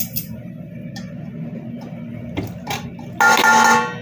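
A metal spoon clinks against a stainless-steel mixing bowl: a few faint taps, then about three and a half seconds in one loud clink that rings briefly. A low steady hum runs underneath.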